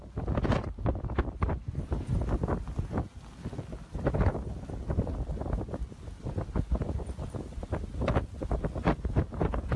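Blizzard wind gusting hard against the microphone: a loud, uneven rumble of wind buffeting with frequent sudden surges.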